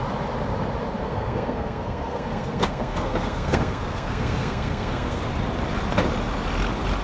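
Steady low running noise of a traffic management truck's engine as it moves slowly along, with a few faint knocks over it.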